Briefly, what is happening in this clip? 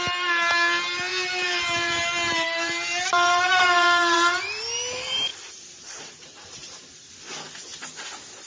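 Handheld trim router running with a steady high whine as its bearing-guided bit cuts along a board edge.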